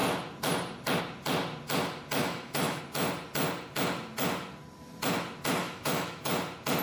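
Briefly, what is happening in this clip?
Hand hammer forging a red-hot strip of bearing steel on a thick steel disc used as an anvil.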